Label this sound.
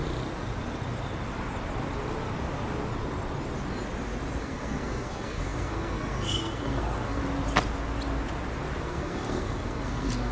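road traffic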